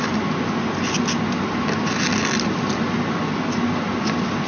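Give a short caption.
Banana leaf being cut to shape, in several short bursts of crisp cutting strokes with a couple of sharp clicks, over a steady low hum.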